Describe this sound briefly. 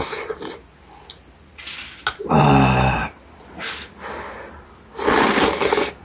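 A man eating hot ramen noodles.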